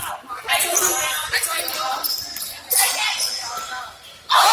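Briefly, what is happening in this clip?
Basketball being dribbled on a hardwood court, with players' voices echoing in a large gym.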